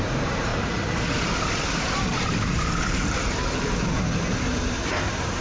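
Steady road-vehicle noise with a low rumble, faint voices underneath, and a short click about four and a half seconds in.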